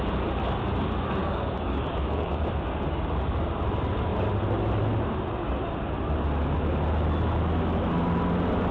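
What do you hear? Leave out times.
Heavy truck diesel engines running loud, a dense steady roar over a deep low rumble.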